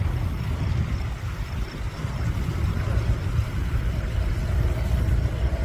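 Distant Cessna 172M Skyhawk on landing approach, its Lycoming O-320 four-cylinder engine and propeller droning as a steady low rumble. A faint steady hum comes in about halfway through as the plane draws nearer.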